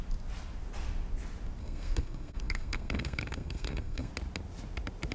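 Scattered light taps and clicks over a low steady rumble, coming more often after about one and a half seconds in.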